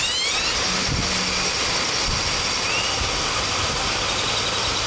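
Outdoor garden ambience under a steady hiss, with a bird's quick rising chirps near the start and one more chirp about three seconds in; a few soft low knocks from the camcorder being handled.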